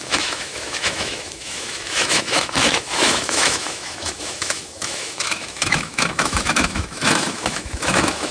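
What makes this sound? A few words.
rustling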